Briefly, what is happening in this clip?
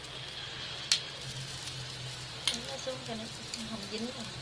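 Bánh khọt batter sizzling in the wells of an aluminium bánh khọt pan, with scattered sharp clicks and scrapes of a metal spoon against the pan as the cakes are lifted out.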